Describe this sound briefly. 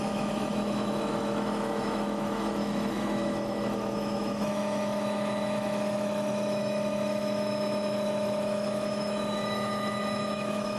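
Hughes 500D helicopter in flight, heard from inside the cabin: a steady drone of its Allison 250 turboshaft engine and rotor. There is a strong low hum with several steady whining tones above it, unchanging throughout.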